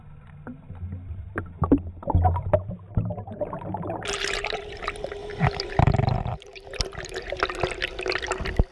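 Underwater sound recorded through a GoPro's waterproof housing as a freediver ascends along the dive line: muffled water noise with bubbling, clicks and knocks. From about halfway in a steady hum runs for several seconds, and near the end the sound drops as the camera nears the surface.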